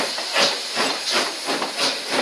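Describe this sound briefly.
GWR 1366-class pannier tank steam locomotive hissing steadily as it runs, heard from the footplate.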